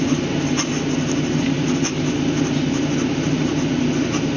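Fountain pen nib (a Delike #5 nib on a Jinhao 51A) writing on lined notepad paper, giving a few faint, short scratching strokes over a low steady hum.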